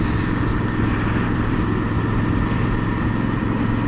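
Honda Varadero 1000 V-twin motorcycle running at a steady cruise, its engine drone mixed with wind and road noise.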